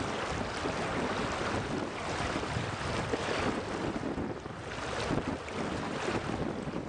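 Wind buffeting the microphone in uneven gusts over the steady rush of shallow river water.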